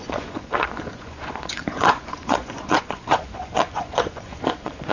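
Raw yardlong bean being bitten and chewed. Faint chewing gives way, about one and a half seconds in, to loud crisp crunches at about two a second, close on a clip-on microphone.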